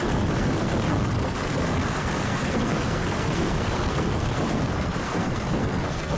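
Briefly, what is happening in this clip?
Firecrackers set off on the ground, going off in a rapid barrage.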